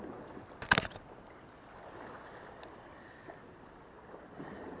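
Steady wash of sea and wind noise, with one sharp, loud click or knock about a second in, most likely from handling the spinning reel.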